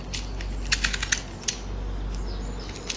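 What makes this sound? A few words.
packaging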